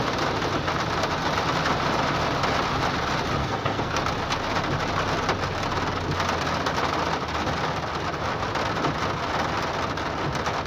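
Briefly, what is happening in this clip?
Hard rain drumming steadily on a car's roof and windshield, heard from inside the car, with a low rumble underneath.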